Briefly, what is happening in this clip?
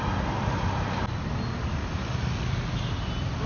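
Steady road traffic noise: cars and motorcycles running past on a busy multi-lane road, with a low engine rumble.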